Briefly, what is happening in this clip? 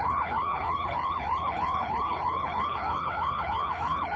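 Two emergency vehicle sirens sounding together: one in a fast yelp.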